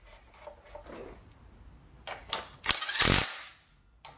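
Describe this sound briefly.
Metal clinks and clunks as a brake caliper with its pads is worked onto the front brake disc by hand.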